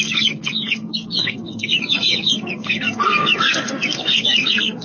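A flock of young chicks peeping continuously: many short, high, falling chirps overlapping one another.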